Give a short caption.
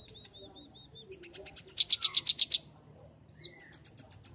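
Scaly-breasted munia singing: long runs of rapid dry clicks mixed with thin high whistles that slide up and down.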